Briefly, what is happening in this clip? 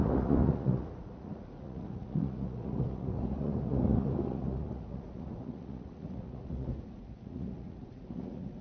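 Rolling thunder.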